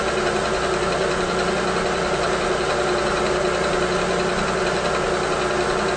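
Precision Matthews PM-727 milling machine running steadily with an edge finder in the spindle, an even machine hum with a few constant tones.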